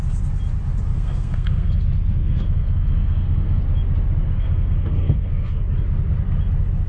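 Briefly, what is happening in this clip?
Steady low rumble of a coach bus engine heard from inside the passenger cabin, with faint passenger voices now and then.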